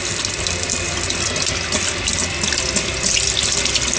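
Kitchen tap running into a sink, the stream splashing over a duck breast and a knife held under it, with small scattered clicks.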